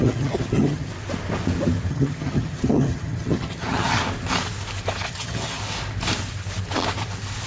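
Soapy sponge being squeezed and kneaded in thick suds: irregular wet squelches and crackling foam, with the loudest squelch about two and a half seconds in and a few short hissing squirts in the second half.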